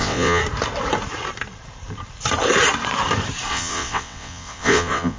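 A utensil scraping and knocking against a metal cooking pot as stew is stirred over an open wood fire, with scattered small clicks and two louder knocks about two and a half and five seconds in.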